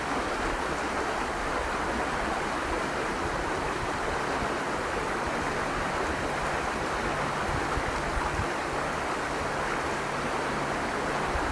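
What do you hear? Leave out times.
Steady hiss of rain falling.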